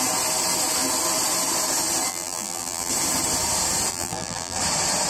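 Band sawmill running and sawing through a log: a steady, loud machine noise with a strong high hiss from the blade.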